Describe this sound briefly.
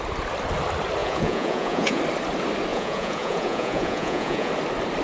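Steady rushing of flowing river water.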